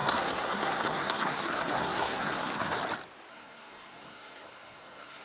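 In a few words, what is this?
stream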